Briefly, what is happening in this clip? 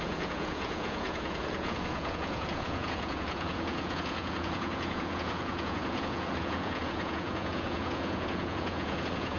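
Cheetah 100 compact rice combine harvester running steadily while cutting and threshing rice: a dense, even engine and machinery clatter with a faint hum that shifts slightly in pitch.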